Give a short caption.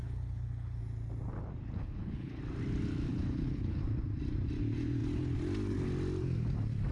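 Honda TRX250EX quad's single-cylinder four-stroke engine running hard under throttle while the rider holds a wheelie.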